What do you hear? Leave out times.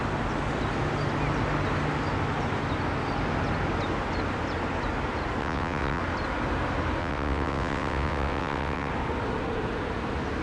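Airbus A350-900's Rolls-Royce Trent XWB turbofan engines running at low taxi power as the airliner lines up on the runway.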